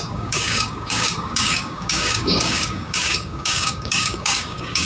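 Vegetable peeler scraping the skin off a raw carrot in quick repeated strokes, about two a second.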